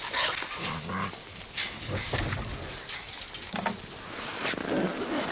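Sled dog puppies whimpering and yipping in short calls, among scattered short clicks and rustles.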